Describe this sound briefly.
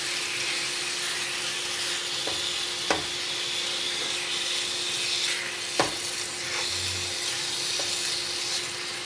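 Yogurt-marinated chicken pieces sizzling as they fry in a nonstick pan, stirred with a wooden spatula, with a few sharp knocks of the spatula against the pan.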